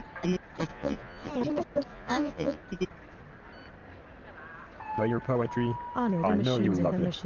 RadioFreeRobots canibal'aibot Mains d'Œuvres